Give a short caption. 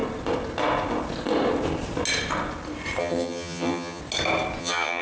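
Dry chalk being bitten and chewed.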